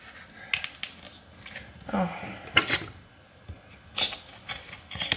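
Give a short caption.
Plastic bottles being handled while a bottle feed is made up: scattered clicks, taps and scrapes of plastic parts and caps.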